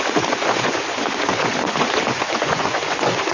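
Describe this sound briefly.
Steady rain falling on leaves and grass, a dense hiss of countless tiny drop ticks.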